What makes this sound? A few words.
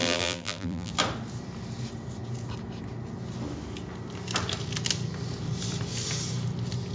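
plastic sheeting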